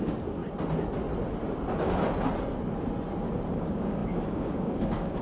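Interior running noise of a London Underground train carriage: a steady rumble of the moving train.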